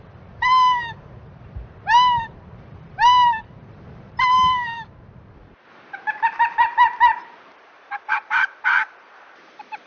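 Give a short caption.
Arctic fox calling.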